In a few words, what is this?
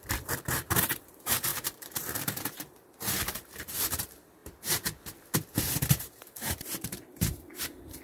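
footsteps in snow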